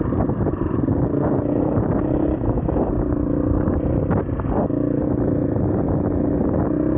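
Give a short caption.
SWM RS500R enduro motorcycle's single-cylinder four-stroke engine running under way, the note holding fairly steady and rising and falling slightly with the throttle. A few short knocks come through from riding over rough ground.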